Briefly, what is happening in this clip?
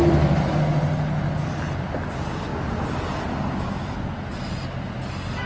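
Container truck passing close by.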